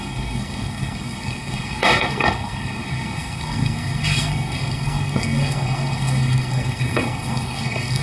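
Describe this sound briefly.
Pan of sticky black glutinous rice in sweet syrup bubbling faintly as it is stirred with a wooden spoon.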